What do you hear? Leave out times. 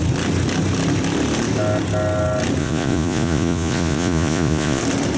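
V-twin motorcycle engine running loudly and steadily.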